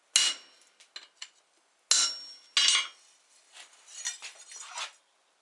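Hand hammer striking a slitting chisel set on flat steel bar stock on an anvil, three ringing metallic blows as the chisel cuts the split in the bar. Softer metal clinks and clatter follow as the hammer is set down and the bar is handled.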